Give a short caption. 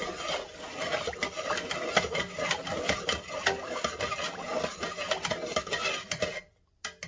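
Metal spoon stirring sugar into sorrel drink in a metal pot, scraping and clinking against the pot.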